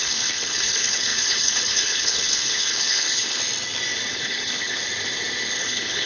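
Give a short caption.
Small electric motor whirring steadily with a high-pitched whine, running off a homemade Peltier thermoelectric generator.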